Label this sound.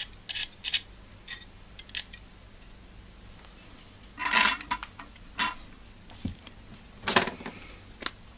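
utility knife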